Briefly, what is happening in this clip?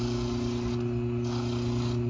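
A homemade sander driven by a washing-machine motor runs with a steady hum. A keychain wheel is pressed against its abrasive drum to grind it down.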